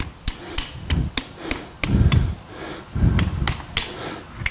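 Hammer tapping a socket used as a driver to push a new oil seal down into a Dixie Chopper mower's spindle housing. The taps are sharp, roughly ten of them at an uneven pace.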